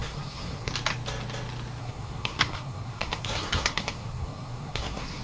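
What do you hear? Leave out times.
Computer keyboard typing in short runs of keystrokes with pauses between them, over a steady low hum.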